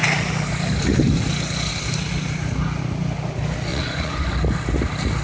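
Steady low rumble of city street traffic, cars moving on a snow-covered road.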